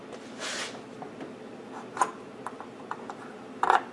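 Clicks and scrapes of an RCA cable plug being handled and pushed onto a preamp's gold-plated input jack. There is a soft rustle about half a second in, a sharp click a little after two seconds and a few small ticks, then the loudest clatter just before the end as the plug goes on, over a steady faint hiss.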